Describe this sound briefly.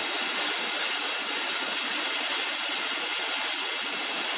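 Steady machinery noise of a three-piece food can production line and its can conveyors: a dense hiss with several steady high whines and no clear rhythm.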